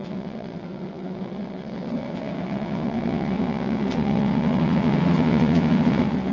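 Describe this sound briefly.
Scania DC9 five-cylinder diesel and ZF automatic gearbox of a Scania OmniCity articulated bus under way.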